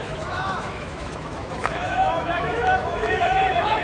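Indistinct men's voices talking, growing stronger in the second half, with one sharp knock a little before halfway.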